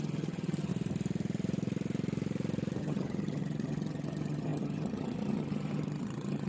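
Small motorcycle engine running steadily while riding along, with a fast, even putter.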